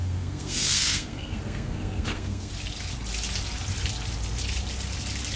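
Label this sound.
water spray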